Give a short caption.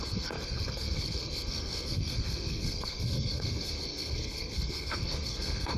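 Tennis ball struck by a racket on a serve.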